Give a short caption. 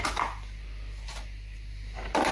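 Hard plastic parts of a Philips Senseo coffee machine clicking and knocking into place as the water tank and lid are fitted: an irregular series of sharp clicks and knocks.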